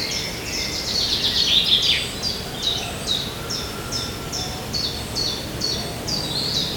провулок Черняховського, Вінниця, Вінницька область, Україна - Alley12,7sound15birds
Ukraine / Vinnytsia / project Alley 12,7 / sound #15 / birds
27 June 2020